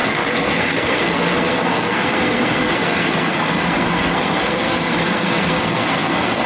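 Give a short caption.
OO gauge model trains running: the steady whirr of small electric locomotive motors and the rattle of wheels on the track.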